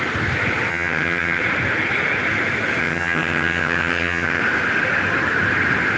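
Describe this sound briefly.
Sea waves washing in on the shore, with wind noise on the phone's microphone.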